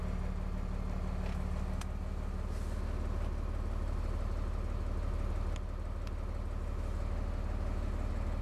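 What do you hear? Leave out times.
Diesel engine of a Hino tow truck droning steadily, heard from inside the cab while driving.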